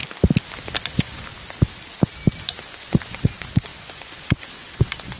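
Scattered raindrops striking the camera and its microphone: a dozen or more sharp, irregularly spaced taps, several with a low thump.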